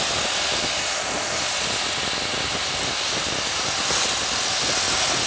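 Steady rush of wind and road noise from a moving motorcycle, picked up by the rider's camera.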